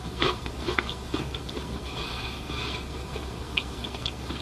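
Crunchy breadstick being chewed with the mouth closed: soft, irregular crunches and clicks, a few stronger ones in the first second or so.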